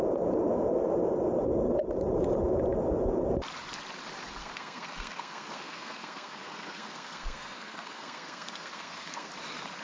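Small forest stream heard with the camera underwater: a loud, muffled rush of current. About three seconds in, the camera comes out of the water and the sound changes abruptly to the steady, quieter rush of the stream flowing over rocks.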